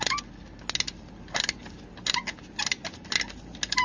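Screwdriver and bit holder turning a screw extractor in a broken oil pan bolt, making short bursts of sharp metallic clicks about every half second as the stud is worked out of the engine block.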